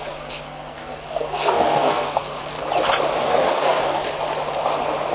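Waterhole ambience from a webcam microphone: a rushing wash of water and wind noise that swells and fades every second or so, with a few brief faint high chirps. A steady low electrical hum runs underneath.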